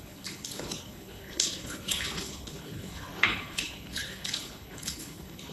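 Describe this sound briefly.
People eating by hand: chewing and wet mouth sounds, with soft irregular clicks and squishes as fingers mix rice on plates.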